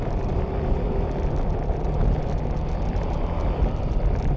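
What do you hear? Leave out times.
Steady, loud wind rumble on the microphone of a camera riding on a moving motorcycle, mixed with vehicle and road noise, with a couple of brief clicks.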